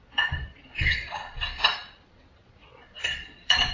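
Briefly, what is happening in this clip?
A metal fork clinking against a ceramic plate in two bunches of strikes, the plate ringing briefly after each.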